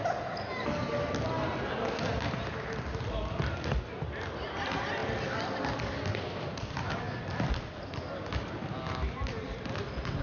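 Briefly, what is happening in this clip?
Indistinct voices and chatter echoing in a large gymnasium, with scattered short knocks and thuds on the hardwood floor.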